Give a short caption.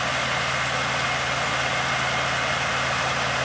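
Case IH tractor engine running steadily as it pulls a Top Air trailed onion harvester lifting and elevating red onions, mixed with the harvester's machinery noise and a truck's engine alongside. A constant high whine runs through the sound.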